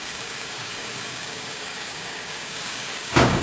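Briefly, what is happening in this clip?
Rice and radicchio sizzling in a very hot aluminium pan, a steady even hiss.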